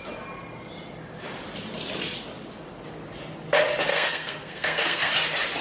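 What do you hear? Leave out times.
Steel kitchen utensils clinking and clattering as they are dropped into a utensil holder on a dish rack.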